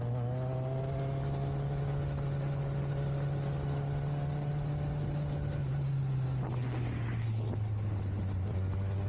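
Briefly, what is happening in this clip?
Motorcycle engine running under way, its pitch climbing and falling several times.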